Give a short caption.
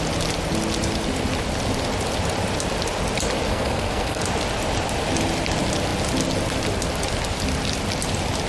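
Wood fire crackling, with frequent sharp pops and snaps, over a steady rain-like hiss.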